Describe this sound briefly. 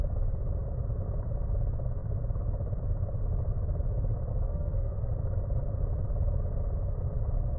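Honey bees fanning their wings at the hive entrance, a steady buzz slowed down so that it sounds like a helicopter, low and unbroken. The fanning cools the inside of the hive and drives out moisture.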